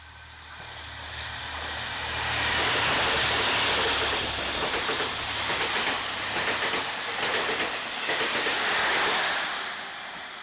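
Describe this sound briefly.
Taiwan Railways passenger train passing through the station at speed.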